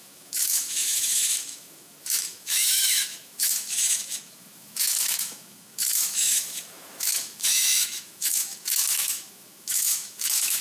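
LEGO Mindstorms Tilted Twister robot's servo motors whirring in short bursts, roughly one a second, with clicking from the plastic mechanism as it turns and flips a Rubik's cube through the last moves of a solve.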